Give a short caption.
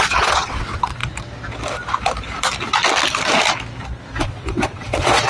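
A hand rummaging through a small cloth handbag, its contents rustling and crinkling in short, irregular scrapes.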